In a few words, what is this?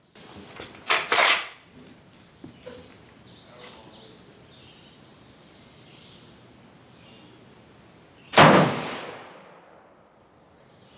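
rifle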